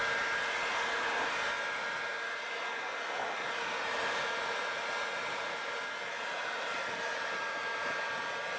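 Electric heat gun running steadily, its fan blowing with a steady high whine, held close to a propeller to re-melt the waxy Prop Shield antifouling coating so it can be brushed out.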